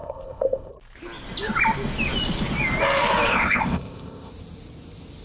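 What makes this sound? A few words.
bird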